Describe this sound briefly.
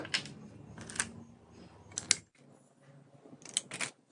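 A pointed tool scraping and picking at PVC pipe, with scattered clicks and knocks as the pipe is handled.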